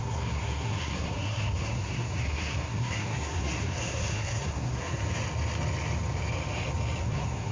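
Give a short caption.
Edge beveler shaving a thin strip off the edge of a leather sole.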